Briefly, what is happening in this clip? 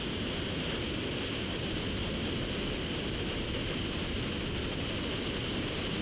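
Large whitewater rapid on a muddy river, a loud steady rushing of churning water.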